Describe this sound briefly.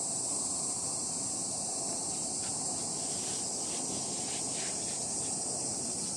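A steady, high-pitched insect chorus.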